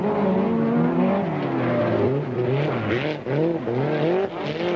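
Autocross race car engines revving, their pitch rising and falling, with two bursts of hiss from wheels on loose dirt, about three seconds in and near the end.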